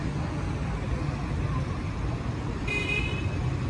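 Steady low rumble of vehicle and traffic noise outdoors, with a brief high-pitched horn toot about two and a half seconds in.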